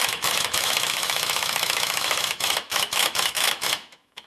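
Impact wrench hammering on the front leaf-spring eye bolt of a Jeep Cherokee, running the bolt in but not tightening it down. There is one long rapid rattling run, then several short bursts, and it stops shortly before the end.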